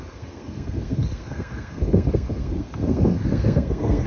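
Low, uneven wind rumble on the microphone, louder in the second half, with one faint click about a second in.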